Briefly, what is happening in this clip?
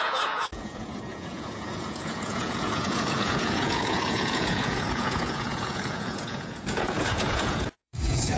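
A motor vehicle passing on a street.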